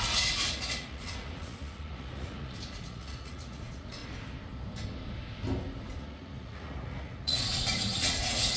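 Steady workshop machinery rumble with scattered clicks and clinks. It grows suddenly louder and brighter about seven and a half seconds in.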